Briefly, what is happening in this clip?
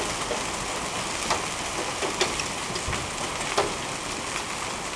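Gumball-sized hail and rain pelting puddled pavement: a dense hiss with sharp clicks of single hailstones striking.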